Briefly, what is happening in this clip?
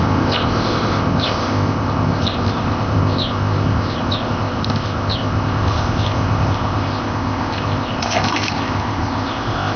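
Small water splashes and handling sounds as a small bluegill is taken off the hook and let go back into the pond.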